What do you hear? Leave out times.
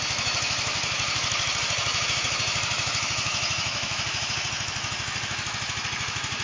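Yamaha Mio 125's single-cylinder four-stroke engine idling steadily and smoothly on its freshly replaced cam chain tensioner.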